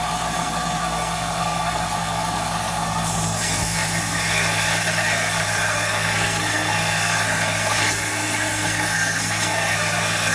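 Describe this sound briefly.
Bench grinder motor running with a steady hum while a steel workpiece is pressed against the grinding wheel, giving a continuous hiss of metal being ground away.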